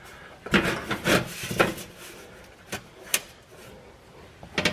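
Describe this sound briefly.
A car's under-engine splash shield being pushed and shuffled into place against the underbody: a string of knocks and rubbing scrapes in short clusters, with a couple of single sharp knocks later on.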